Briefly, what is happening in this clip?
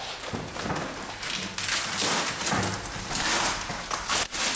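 Irregular knocks, scrapes and rustling as household belongings are handled and set down during a move.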